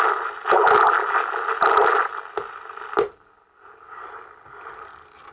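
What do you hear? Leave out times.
President Lincoln CB radio's speaker putting out irregular bursts of rushing, crackling noise with sharp cracks and pops while it is being tuned on sideband. This is the intermittent receive fault its owner is trying to diagnose.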